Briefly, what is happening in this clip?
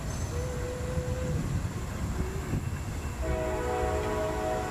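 CSX freight train rumbling steadily as its cars roll past a grade crossing.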